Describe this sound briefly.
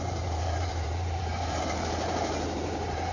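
Diesel locomotive horn: a short blast.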